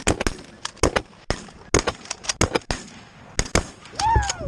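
Volley of shotgun fire from several hunters shooting at geese: a rapid, irregular string of about fifteen shots over a few seconds. Near the end a Canada goose gives one honk that falls in pitch.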